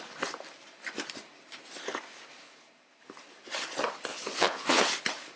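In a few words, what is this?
fabric rustling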